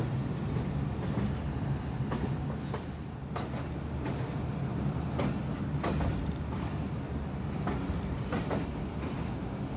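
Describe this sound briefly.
Passenger train running on the track: wheels clacking irregularly over rail joints and points, over a steady low rumble.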